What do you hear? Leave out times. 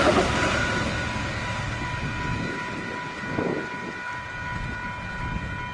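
Level-crossing warning bells ring steadily while a diesel-hauled train approaches.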